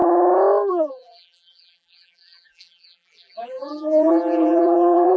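Female spotted hyena whooping: a long, low call already under way fades out about half a second in, and a second long call starts a couple of seconds later, holds a steady pitch and rises sharply at its end. Birds chirp faintly between the calls.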